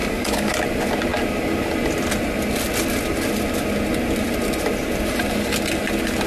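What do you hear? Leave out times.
Light, irregular clicks and taps of a small perfboard, component leads and tweezers being handled and set down on a workbench, a dozen or so scattered ticks over a steady faint hiss.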